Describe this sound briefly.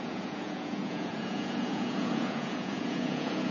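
Motorcycle engine running as the bike rides up a car-park ramp, getting louder as it approaches, echoing in the enclosed underground garage.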